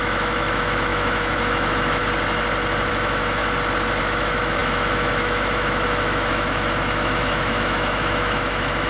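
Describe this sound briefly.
Portable air compressor's engine running steadily, a constant mechanical hum with a steady whine.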